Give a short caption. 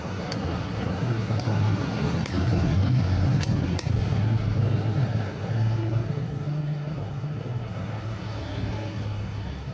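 Sharp metallic clicks and taps as a leather pouch holding a Zippo lighter and a Swiss Army knife is handled.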